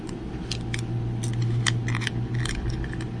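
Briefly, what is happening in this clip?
Light, irregular clicks and scrapes of a rigid plastic card holder being handled in the fingers, over a steady low hum.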